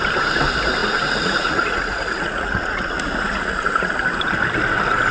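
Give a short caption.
Underwater sound picked up through a dive camera's housing: a steady muffled hiss.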